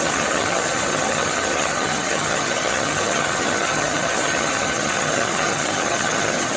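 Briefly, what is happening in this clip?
Metal lathe starting up.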